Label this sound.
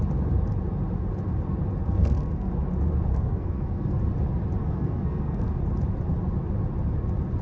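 car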